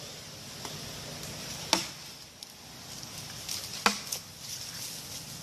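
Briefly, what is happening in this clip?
Footsteps on dry leaf litter with a few sharp snaps.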